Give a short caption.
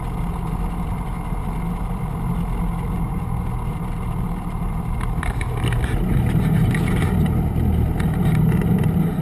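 Cessna single-engine piston airplane's engine and propeller running steadily as heard from inside the cabin while the aircraft rolls on the ground.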